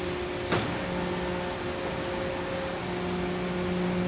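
Injection molding machine and its servo-driven pick-and-place robot arm running a dry cycle: a steady machine hum with a few held tones over a noisy background, and one sharp clack just under a second in.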